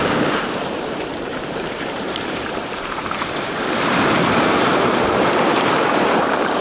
Ars-en-Ré, France - The Kora Karola beach on Ré island
Recording of the sea during one hour on the Kora Karola beach. It's high tide. Waves are big and strong. Shingle are rolling every wave.